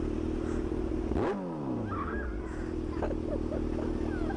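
Kawasaki Z1000's inline-four engine idling, with one quick throttle blip about one and a half seconds in: the revs shoot up and fall straight back to idle.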